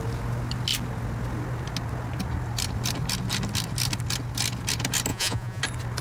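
Light metallic clicks and ticks from a hand tool working on a two-stroke backpack blower's engine, a single click about half a second in, then a quick irregular run of them through the second half.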